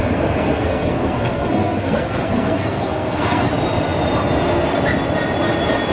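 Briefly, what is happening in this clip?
GB Railfreight Class 66 diesel locomotive 66763, with its EMD two-stroke V12 engine, running steadily as it hauls coaches slowly past.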